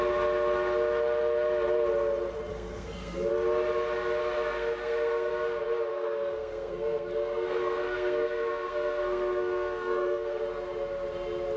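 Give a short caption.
A locomotive's three-note chime horn sounding a crossing warning.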